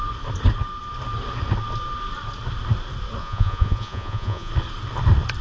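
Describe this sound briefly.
Steady rain falling.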